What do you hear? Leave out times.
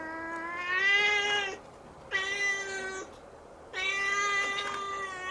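Siamese kitten meowing insistently up at the ceiling, four drawn-out cries.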